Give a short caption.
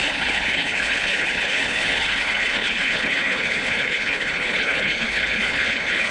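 Steady high whine of the electric motors of radio-controlled scale-model construction machines, chiefly a model Cat 966 wheel loader driving and working its bucket.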